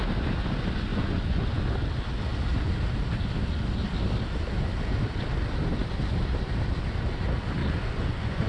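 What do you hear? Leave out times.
Steady wind rush on the microphone of a Husqvarna supermoto riding at speed, with the bike's engine running underneath.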